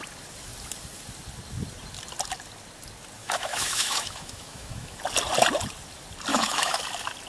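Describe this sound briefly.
Shallow muddy paddy water splashing and sloshing as a person wades through it and gropes in it by hand, in a run of short splashes at uneven intervals.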